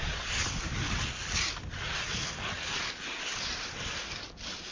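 Cross-country skis sliding and scraping over crusty snow, the hiss swelling with each stride about once a second, with a low rumble of wind on the microphone.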